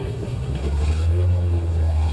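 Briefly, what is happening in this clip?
Electric motors and geared drivetrains of radio-controlled Axial rock crawlers (an AX-10 and a Wraith) whining as they climb, the pitch rising and falling with the throttle, over a steady low rumble.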